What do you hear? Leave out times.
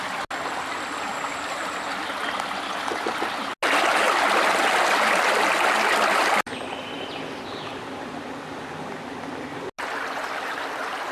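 Small forest creek running shallow over stones.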